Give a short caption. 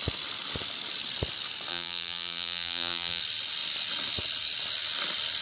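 Battery-powered Plarail toy train engines whirring: small electric motors and plastic gearboxes running steadily, with a few clicks.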